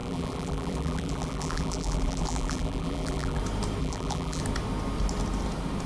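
Typing on a computer keyboard: a run of light, irregularly spaced keystrokes.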